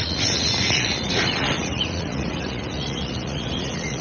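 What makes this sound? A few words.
birds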